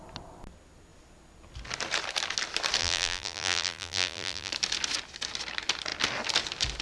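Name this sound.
plastic bag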